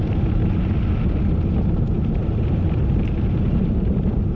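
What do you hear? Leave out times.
Wind rumbling steadily on a moving camera's microphone during a gravel bike ride.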